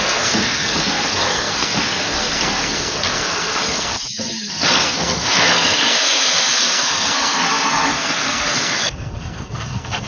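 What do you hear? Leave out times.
Vacuum cleaner running steadily as its floor brush is drawn over a lying dog's coat.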